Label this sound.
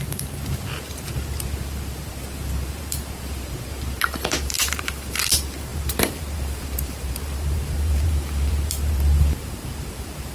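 slime add-ins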